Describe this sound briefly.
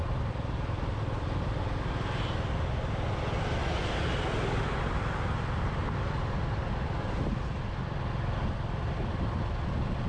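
Steady low rumble of road and wind noise from a moving vehicle on an open road.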